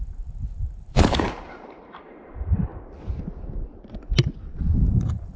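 A Rossi single-barrel 12-gauge shotgun fires once, about a second in: a sharp report with a short echo trailing off. Fainter clicks and knocks follow.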